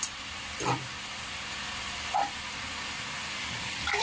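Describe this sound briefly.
A metal ladle stirring cauliflower masala in a metal kadai, with irregular sharp clinks and scrapes of the ladle against the pan over a low steady frying hiss.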